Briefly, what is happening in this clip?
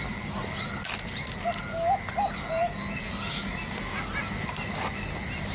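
Steady high-pitched drone of insects, crickets or cicadas, in swamp scrub. A few sharp clicks cut in.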